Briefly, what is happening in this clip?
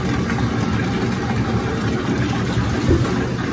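Shower water running steadily and splashing in a bathtub while a wet dog is rinsed.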